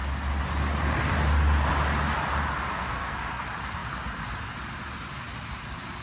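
A vehicle passes close by: a low rumble with a rushing sound swells to a peak about one and a half seconds in, then fades away.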